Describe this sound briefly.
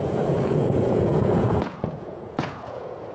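Aerial firework shells bursting, a string of sharp booms at irregular intervals, about a dozen in all.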